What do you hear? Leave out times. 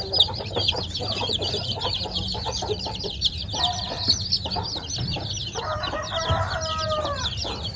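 A brood of week-old chicks peeping continuously, a dense run of high-pitched chirps.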